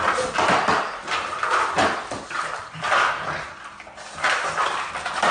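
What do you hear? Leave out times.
Pug moving about on a hardwood floor: an uneven run of clicks and clatters, with short snuffling dog sounds in between.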